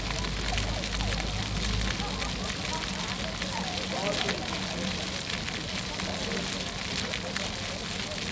Park Stary im. Księcia Józefa Poniatowskiego, Białystok, Polska - fontanny-Teatr Dramatyczny
fontanny na Placu Józefa Piłsudskiego przed Teatrem Dramatycznym im. Aleksandra Węgierki
województwo podlaskie, Polska, European Union, 7 May